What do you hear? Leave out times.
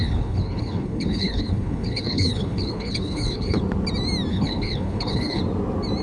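Killdeer calling.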